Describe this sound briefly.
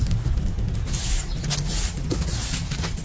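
A plastic-bristled broom sweeping grit and leaves on a paved sidewalk.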